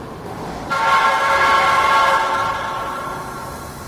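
Subway train pulling into the station. A loud, steady, multi-note tone starts suddenly about a second in and fades away over the last second as the train comes to a stop.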